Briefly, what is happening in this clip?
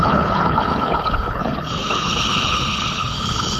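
Scuba regulator breathing underwater.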